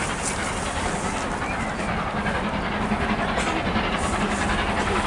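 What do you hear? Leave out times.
Distant DR Class 52 two-cylinder steam locomotive working hard under full steam, its exhaust chuffing in a breathy rhythm and slowly growing louder as it approaches.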